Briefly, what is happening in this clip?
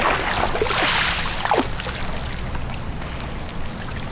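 Water splashing and trickling as a dog wades through shallow sea water.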